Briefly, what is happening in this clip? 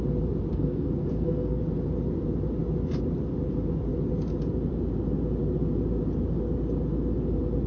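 Steady low cabin rumble of an Airbus A320neo in flight, the airflow and its two CFM LEAP-1A turbofan engines heard from inside the cabin at a window seat.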